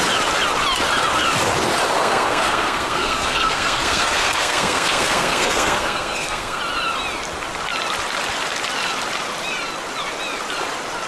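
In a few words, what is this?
sea waves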